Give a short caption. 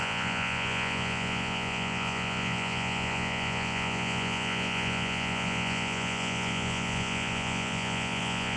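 An engine running steadily over the hiss of water spraying from a fire hose onto a burnt-out boat.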